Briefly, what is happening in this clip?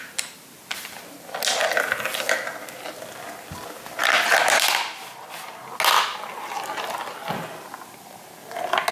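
A steel marble rolling through a plastic marble run: a light rattling roll along the tracks and spiral funnels, broken by a dozen or so sharp clacks as it drops and knocks from piece to piece.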